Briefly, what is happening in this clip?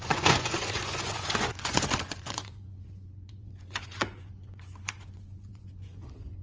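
Plastic food packaging crinkling and rustling as it is handled.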